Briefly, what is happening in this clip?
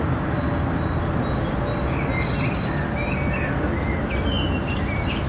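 Many short, high chirps scattered over a steady background noise.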